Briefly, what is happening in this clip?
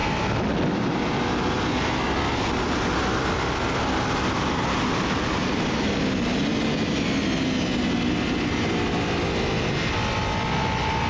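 Sport motorcycle engine running hard, its revs climbing and dropping several times, under a constant rush of wind on the microphone.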